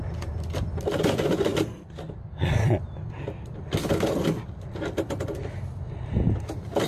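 Metal door mail slot flap clattering and envelope paper rustling as mail is shoved in and a cat pushes it back out, in several separate bursts.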